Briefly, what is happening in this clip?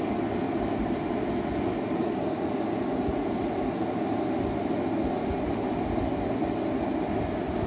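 A steady, even droning noise with no changes or distinct events, like a fan or machine running in the background.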